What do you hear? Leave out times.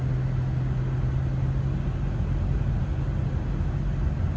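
Car cabin noise while driving on a snow-covered road: a steady low engine hum over rumbling road and tyre noise.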